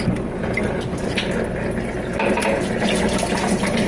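Coolant pouring in a steady stream from the open engine-block drain of a Toyota 1FZ-FE engine into a drain pan. A couple of sharp clicks come about two and a half seconds in.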